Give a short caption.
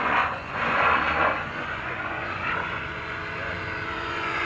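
Align T-Rex 550 electric RC helicopter flying, its motor and rotor giving a steady whine that rises and falls in pitch as it moves.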